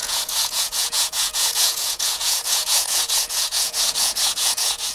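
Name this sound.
sandpaper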